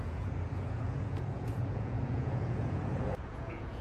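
Steady low outdoor rumble with an even hiss, which drops suddenly a little over three seconds in.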